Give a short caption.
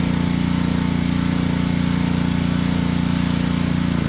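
Pressure washer running steadily with an even drone.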